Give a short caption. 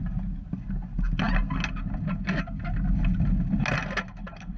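Wind buffeting the microphone of a camera mounted on a small sailing dinghy, with a steady low rumble, while water splashes and rushes against the hull in irregular bursts. A few sharp knocks sound on the boat.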